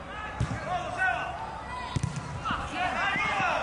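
Players shouting and calling across a soccer pitch, with a sharp thud of a football being kicked about half a second in and another about two seconds in.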